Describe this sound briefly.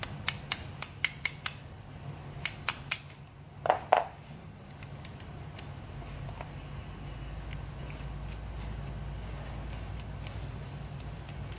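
Small metal clicks and clinks from pliers and lock parts being worked as a lever lock cylinder is taken out for rekeying. There is a quick run of clicks.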